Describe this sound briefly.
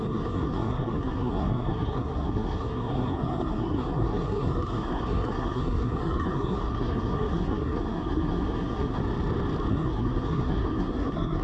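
RiMO rental go-kart driven at speed, its motor running steadily under heavy wind and road noise.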